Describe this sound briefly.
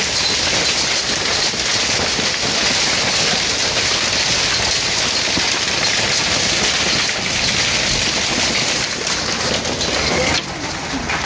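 Hailstorm: hail and rain pelting down hard in a dense, steady clatter on a roof and the ground.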